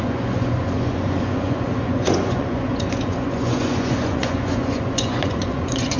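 Box cutter slicing through a sheet of foam laid on cardboard, with a few sharp clicks from the blade and board, the loudest about two seconds in, over a steady background hum.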